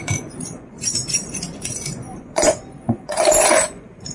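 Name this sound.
metal jingling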